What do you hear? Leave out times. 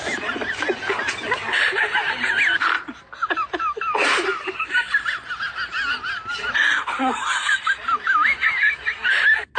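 Laughter runs without a break: several voices laughing, snickering and chuckling over one another.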